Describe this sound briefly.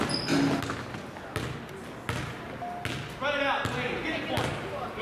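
A basketball bouncing on a hardwood gym floor amid shouts from players and spectators in a large hall.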